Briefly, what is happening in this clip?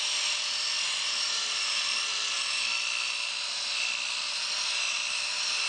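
Electric drill spinning a foam polishing pad against a plastic headlight lens, buffing in the polishing compound: a steady motor whine.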